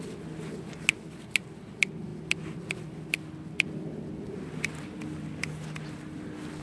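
A steady low mechanical hum with a run of about seven sharp clicks, roughly two a second, in the first half.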